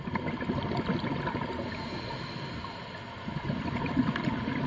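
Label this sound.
scuba regulator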